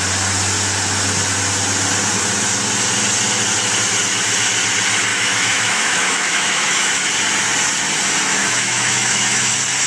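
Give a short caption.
Several fire hose nozzles blasting high-pressure water jets with a steady loud hiss, over the fire engine's pump engine running steadily underneath.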